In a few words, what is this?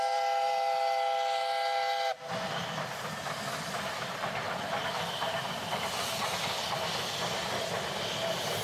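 steam whistle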